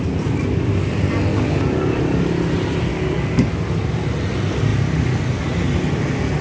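Steady street traffic noise from passing motor scooters and cars, a continuous low rumble, with one short knock about three and a half seconds in.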